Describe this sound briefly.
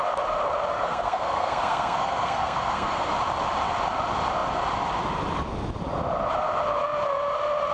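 Nissan 200SX S13's turbocharged CA18DET four-cylinder engine held at high revs while the rear tyres squeal in a sustained drift.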